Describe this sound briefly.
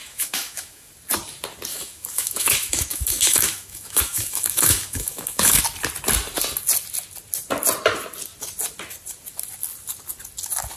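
Clay and slime squeezed and stretched by hand.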